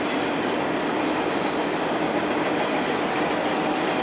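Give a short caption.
Canadian Pacific freight train of covered hopper cars rolling past: a steady rumble of wheels on the rails.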